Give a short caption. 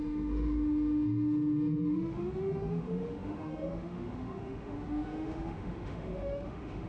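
Alstom X'Trapolis electric train pulling away from a station, heard from inside the front carriage.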